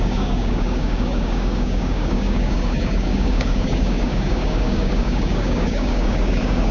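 A steady, unchanging outdoor rumble with most of its weight low down, and a single faint click about three and a half seconds in.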